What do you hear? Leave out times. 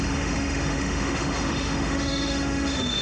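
Heavy diesel paving machinery and trucks running.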